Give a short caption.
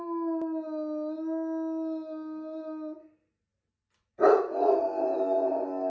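Handheld hair dryer blowing steadily on a wet dog.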